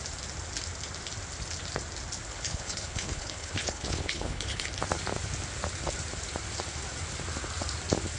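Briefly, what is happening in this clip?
Steady spring rain falling, with many individual drops striking close by.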